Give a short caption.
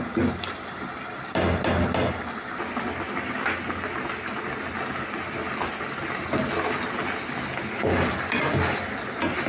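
Ground meat and onions sizzling in an aluminium pot while a spoon stirs them, scraping and clattering against the pot again and again.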